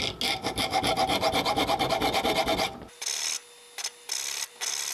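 Triangular file cutting saw teeth into the edge of a thick steel feeler-gauge blade clamped in a vise, steel rasping on steel. Quick short strokes with a faint ring under them give way, about three seconds in, to slower, longer strokes about two a second.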